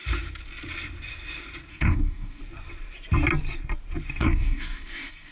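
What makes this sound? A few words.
snowmobile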